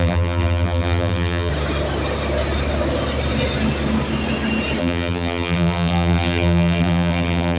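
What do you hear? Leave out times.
Petrol-engined vibratory plate compactor running steadily, its plate pounding the loose sandy soil of a floor base to compact it, with a low hum and a fast even pulse.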